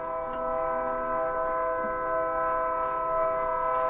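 Train horn sounding one long, steady blast of several pitches at once, stopping near the end.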